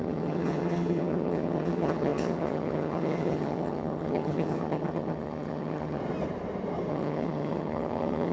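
An EMU local train passing close by on the adjacent track: a loud, steady rush of coaches going past, with repeated wheel clatter over the rail joints and a sharp click about two seconds in.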